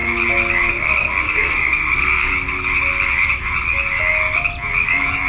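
A dense chorus of frogs croaking, a steady high-pitched trilling that runs without a break.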